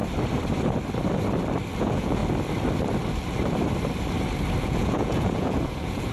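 Wind buffeting the microphone of a Garmin VIRB action camera on a bicycle moving at about 36 km/h: a low, uneven rush that keeps rising and falling.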